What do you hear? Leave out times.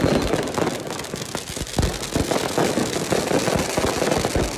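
Dense barrage of New Year's firecrackers and fireworks going off in the street, rapid bangs and crackling throughout.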